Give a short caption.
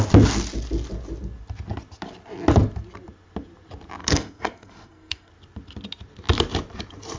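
A cardboard box handled on a tabletop: scattered thumps and knocks with scraping and rustling between them.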